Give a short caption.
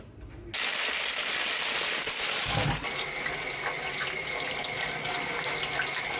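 A few light clicks of plastic spray bottles being handled.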